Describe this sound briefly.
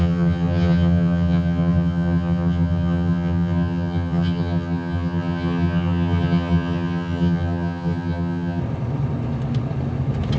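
Caterpillar C13 ACERT diesel engine of a 2007 MCI D4500CL coach, heard from inside the bus, running with a steady low drone while the bus is under way.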